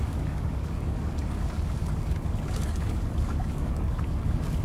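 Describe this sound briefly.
Harbour tugboat's diesel engines running with a steady low drone while the tug works against a container ship's hull, churning white water behind it.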